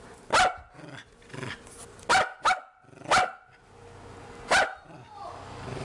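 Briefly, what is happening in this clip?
A Saint Bernard and a Parson Russell Terrier play-fighting.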